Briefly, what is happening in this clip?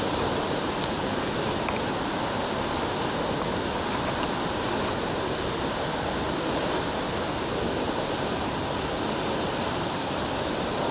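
Steady, even rush of Fell Beck's waterfall falling down the main shaft of Gaping Gill into the cave's main chamber.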